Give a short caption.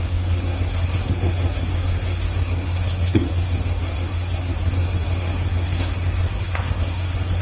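Potatoes frying in mustard oil in a pan, a steady sizzle over a constant low hum. A ladle stirs the pulao in the pot beside it.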